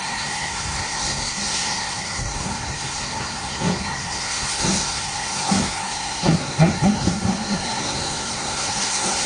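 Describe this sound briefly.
GWR 4575-class 2-6-2 prairie tank locomotive 5542 pulling away under steam.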